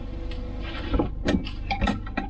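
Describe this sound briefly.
A scatter of sharp clicks, knocks and rustles from someone handling things in a parked car's cabin.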